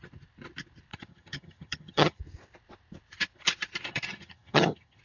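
Small metal screws and a bracket clicking and knocking against an aluminium telescope tripod leg as they are fitted by hand: a run of sharp clicks, with two louder knocks about two seconds in and near the end.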